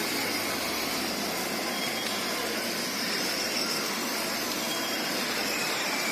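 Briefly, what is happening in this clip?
Electric ride-on toy jeep's motors and gearbox whirring steadily as it drives. A faint whine rises and falls in pitch a few times as its speed changes.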